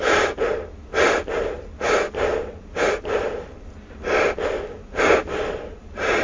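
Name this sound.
breathing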